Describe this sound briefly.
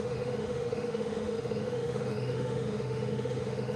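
A steady machine hum, even and unchanging in pitch.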